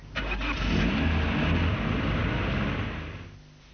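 Holden Astra car engine accelerating hard: a sudden start about a third of a second in, the engine note rising as it pulls away, then fading out over the last second.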